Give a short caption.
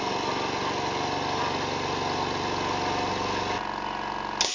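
Hyundai HY27550 oil-free low-noise air compressor running steadily, its twin electric motor-driven pumps humming as the tank fills.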